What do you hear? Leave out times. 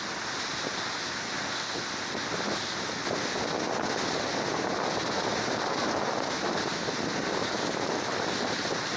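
Wind buffeting the microphone over open sea, with the wash of waves around a small boat.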